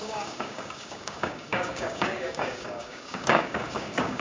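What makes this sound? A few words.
boxing punches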